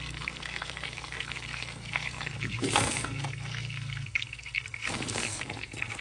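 Hot oil crackling and sizzling in a wok of frying fish, with oil running off a slotted spoon as the fried pieces are lifted out. Two louder rushes come about three and five and a half seconds in.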